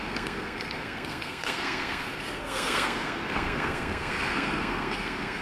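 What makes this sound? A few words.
ice hockey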